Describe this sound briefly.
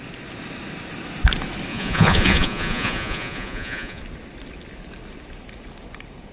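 Breaking surf and whitewater splashing over an action camera held in the waves: scattered knocks and splashes.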